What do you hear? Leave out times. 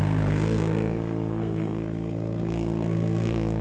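Can-Am Renegade 1000 quad's V-twin engine revving up and down hard as it races over dirt.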